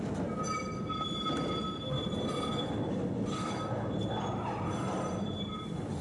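Tram wheels squealing against the rails: a high, steady screech that starts about half a second in and comes and goes in several stretches, over the low rumble of the moving tram.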